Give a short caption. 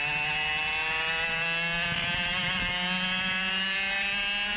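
Two-stroke racing kart engine at racing speed, its pitch climbing steadily along the straights and dropping sharply into the corners several times.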